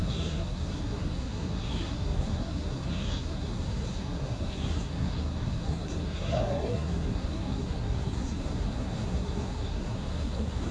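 A small bird calling, repeating a short falling chirp over and over, over a steady low background hum.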